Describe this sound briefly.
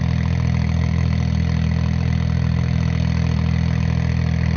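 A vehicle engine idling steadily, a low even note that holds without revving.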